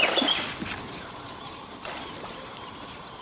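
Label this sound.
birds, fish splash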